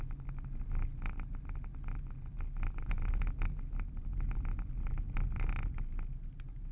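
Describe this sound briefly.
A vehicle driving on a paved highway, heard from inside the cab.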